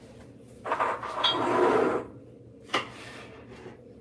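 Kitchen containers being handled on a counter: a short rustling clatter for about a second, then a single sharp knock a second later, like a plastic funnel and bottle being set down.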